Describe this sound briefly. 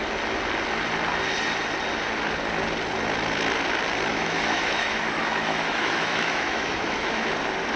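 Helicopter running on the helipad with its rotor turning, before lift-off: a steady, loud mix of turbine and rotor noise with a constant low hum.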